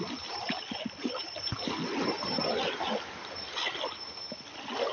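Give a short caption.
Small waves lapping and splashing irregularly over a pebbly, rocky shoreline.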